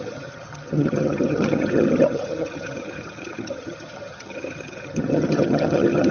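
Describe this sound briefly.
Scuba diver's breathing heard underwater through the regulator.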